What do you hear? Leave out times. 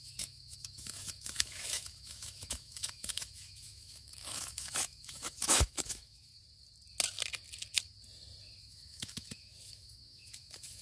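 A steel knife scraping and chopping into damp soil and roots around the base of a bamboo shoot, in irregular scrapes and knocks.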